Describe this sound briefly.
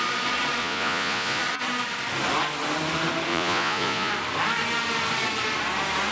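Several racing quad (ATV) engines revving up and down over and over, their pitch rising and falling as the riders throttle through the track, over a steady din of engine noise.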